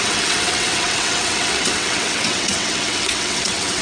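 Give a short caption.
Double-layer PE stretch film machine running: a steady mechanical drone with a constant hum of several tones and frequent short sharp clicks.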